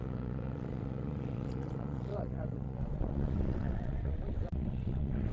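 A steady low engine drone with an even stack of tones runs throughout. Rougher low rumble and knocking join it in the second half.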